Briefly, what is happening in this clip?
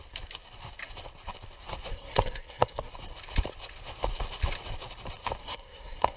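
Mountain bike rattling over a rough dirt trail.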